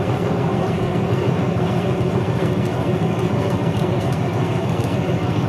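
A steady low mechanical hum, even throughout, with a few faint ticks in the middle.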